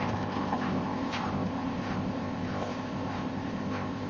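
A steady low hum, with faint trickles of sesame milk being squeezed by hand through a straining bag into a plastic jug.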